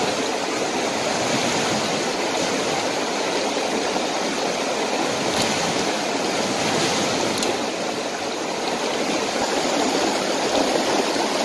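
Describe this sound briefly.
Rocky mountain stream running over stones and small cascades: a steady wash of flowing water.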